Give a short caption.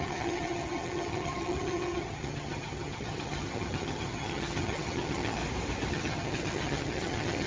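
Recorded train sound: a train running with a continuous rumble.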